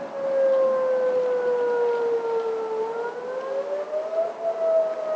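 Outdoor civil-defense warning siren being tested, sounding a wailing tone. The pitch slowly falls, rises again about three seconds in, then begins to fall once more.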